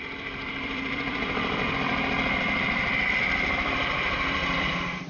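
Helicopter running: a steady high whine over a fast, even low chop. It fades in over the first couple of seconds and cuts off abruptly near the end with a click.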